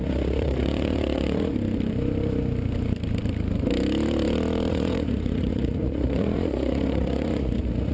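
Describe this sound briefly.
Dirt bike engine recorded on board, its pitch rising and falling again and again as the throttle opens and closes along a trail.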